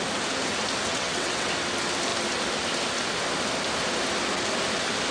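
Heavy rain pouring down on a street, a steady dense hiss that starts suddenly at the very beginning.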